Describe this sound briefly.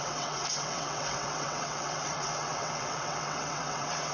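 Steady background noise with a low, even hum.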